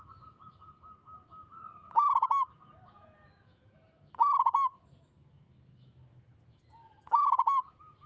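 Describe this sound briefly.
Zebra doves (perkutut) cooing.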